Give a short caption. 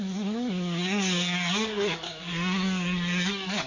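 Dirt bike engine revving and backing off repeatedly as it is ridden.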